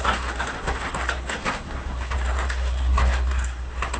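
Straight razor scraping along the nape hairline in short strokes, under a low steady hum and a bird calling in the background.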